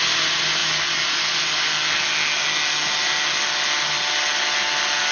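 Angle grinder running with its disc grinding into half-inch square steel bar stock, a faint steady grinding whine, cutting a recess for a round carbide cutter.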